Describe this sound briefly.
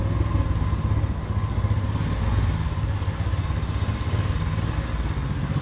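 Motorcycle engine running steadily at low speed as the bike is ridden slowly.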